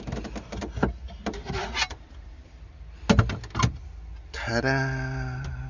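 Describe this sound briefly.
Handling knocks and light metallic clatter as the metal cover of the BMW X5's spare-wheel well is lifted out and set aside.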